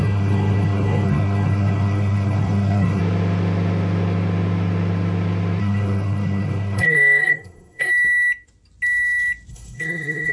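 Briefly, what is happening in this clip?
Microwave oven running with a steady low hum.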